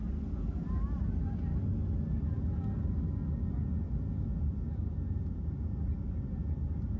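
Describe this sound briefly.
Boeing 737-700's twin CFM56-7B turbofans spooling up to takeoff thrust, heard inside the cabin over the wing.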